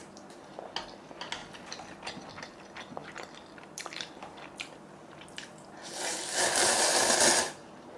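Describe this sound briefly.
A person slurping spicy mala instant noodles in three long pulls.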